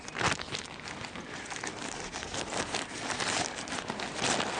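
A thin white bag crinkling and rustling as it is handled and packed, a dense run of irregular crackles.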